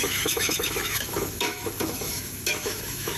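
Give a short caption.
Steel spoon stirring a frying tomato and ginger-garlic masala in a stainless steel pot, over a steady sizzle. The spoon scrapes and clicks against the metal.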